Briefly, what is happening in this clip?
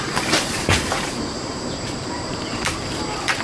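Insects chirring steadily at a high pitch, with scattered sharp knocks and rustles.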